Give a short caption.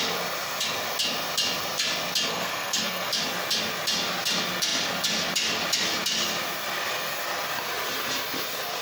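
Gas cutting torch flame hissing steadily as it heats a wrapped steel collar.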